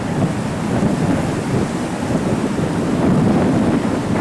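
Wind buffeting an analog camcorder's built-in microphone: a loud, unbroken noise that swells and dips with the gusts.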